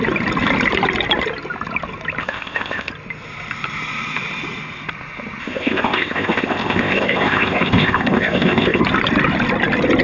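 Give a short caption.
Scuba diver breathing through a regulator underwater.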